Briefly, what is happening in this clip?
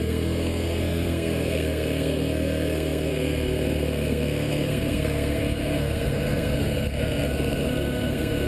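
Yamaha Grizzly 700 ATV's single-cylinder engine running steadily while riding along a dirt trail.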